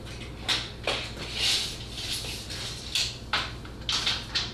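Footsteps with a few sharp clicks and metallic rasps as a steel tape measure is pulled out and handled.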